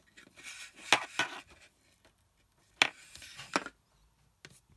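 Handling noise as the Starlink power cord's plastic plug is worked through a hole in a plastic wall cover plate: rustling of the cord, then four sharp knocks, two about a second in and two more around three seconds in.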